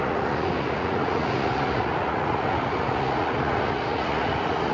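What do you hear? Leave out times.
Boeing 737-500's twin CFM56-3 turbofan engines running with a steady jet whine as the airliner taxis onto the runway.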